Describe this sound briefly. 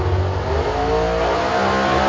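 500-cubic-inch NHRA Pro Stock V8 running on a water brake dyno during a pull.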